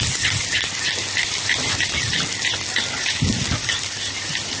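Finely chopped onion, just added to a little hot oil in a frying pan, sizzling with a steady scatter of small crackles as it starts to fry.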